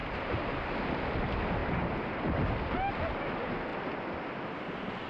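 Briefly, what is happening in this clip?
Whitewater rapids rushing around an open canoe, with wind buffeting the microphone.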